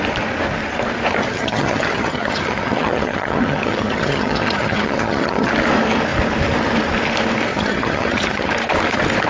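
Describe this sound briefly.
Mountain bike riding over a dirt trail: tyres on the dirt and the bike rattling, with frequent metallic clicks and knocks throughout.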